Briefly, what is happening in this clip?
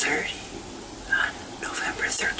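A person whispering a few short phrases, with hissing s-sounds.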